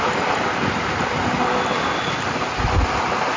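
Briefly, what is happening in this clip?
Wind and road noise rushing past the open cab window of a truck moving at speed, with gusts buffeting the microphone.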